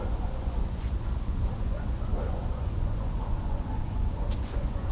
Mariborski otok, river Drava, tiny sand bay under old trees - green waters, autumn voices, spoken words
Kamnica, Slovenia